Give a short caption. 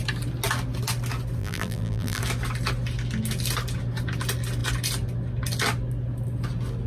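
Small plastic and cardboard toy packaging being handled by hand: irregular clicks, taps and crinkles, a few sharper ones standing out, over a steady low hum.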